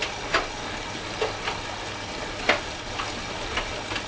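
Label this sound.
washing machine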